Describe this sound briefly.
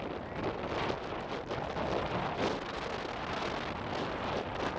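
Wind buffeting the microphone over open water, a steady rough rushing with gusty spikes.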